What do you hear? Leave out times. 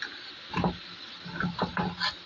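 Small clicks, taps and scrapes of a hand-wound copper toroid coil and its stiff wire leads being handled and bent against a wooden board.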